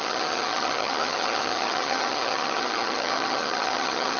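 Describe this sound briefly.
A steady, unchanging machine drone with a constant whine running through it.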